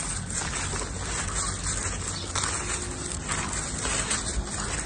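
Steady outdoor background noise with a low rumble of wind on the microphone and a few faint ticks.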